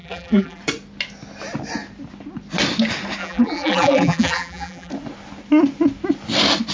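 A person coughing and gagging in irregular bursts after taking a sip of sour, salty pickle brine, over a faint steady hum.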